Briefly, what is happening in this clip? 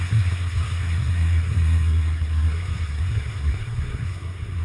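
Car driving at a steady speed, heard through a camera mounted on the outside of the car: a heavy low rumble of wind and road noise with a steady hiss above it.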